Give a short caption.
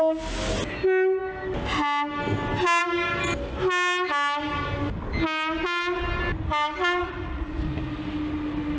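A rapid succession of two-tone train horn blasts from British trains, mostly short high–low pairs sounded one after another.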